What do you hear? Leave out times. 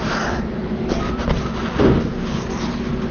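Light rustling of nylon pack fabric being handled, in two soft brief swells, over a steady low room hum.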